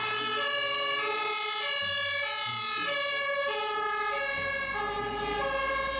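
German fire engine's two-tone siren (Martinshorn) sounding, alternating between a high and a low tone, each held a little over half a second. The truck's engine and tyre noise grows louder in the second half as it drives past.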